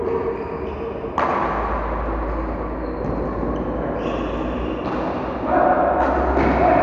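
Badminton rally in a large hall: sharp racket strikes on the shuttlecock a few seconds apart, with court noise and several steady tones that hold for a second or more.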